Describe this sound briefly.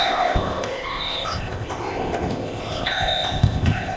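Sounds of an indoor volleyball match in a large, echoing hall: players' shouts and calls, sharp ball strikes, and short high squeaks of shoes on the court floor.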